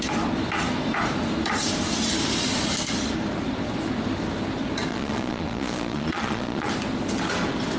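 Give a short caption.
A spoon stirring a thick, sticky rocky road mixture of chocolate-coated biscuits, cereal and fruit in a large metal stockpot, with irregular sharp clinks and scrapes of the spoon against the pot, over a steady low hum.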